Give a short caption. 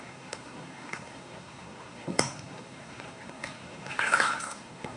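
A fork mashing a soft cheese-and-butter mixture in a stainless-steel bowl: a few short scrapes and clinks of the fork against the metal.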